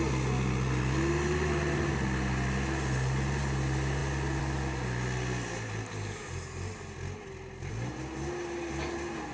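Diesel engine of a Merlo telehandler working under load as it climbs and rolls a silage clamp. The engine note holds steady for about six seconds, then turns uneven and a little quieter, with the pitch dipping and rising again near the end.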